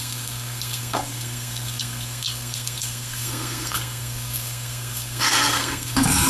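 Bathroom sink tap turned on about six seconds in, water running into the basin. Before that, faint scattered clicks over a steady low hum.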